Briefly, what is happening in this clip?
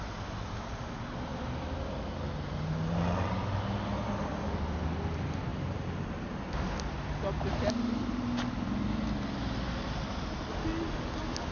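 City street traffic: car engines running and moving through an intersection.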